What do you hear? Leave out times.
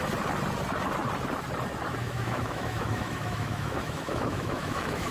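Engine and road noise from a vehicle driving at speed on a highway. The engine note rises and falls as it speeds up and eases off, with a whine that slides up and down above it.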